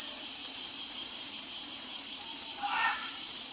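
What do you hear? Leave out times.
Loud, steady drone of cicadas in summer, with three short voice-like calls over it.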